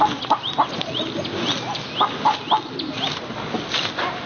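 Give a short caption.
Chickens calling repeatedly.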